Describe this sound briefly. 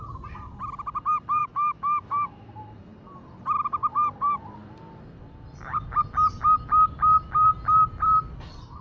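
Female zebra dove (perkutut) calling to a male.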